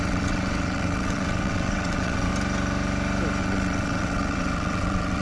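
An engine running steadily at a constant speed, a continuous even hum that does not rise or fall.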